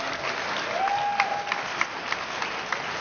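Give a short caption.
Comedy club audience applauding after a punchline.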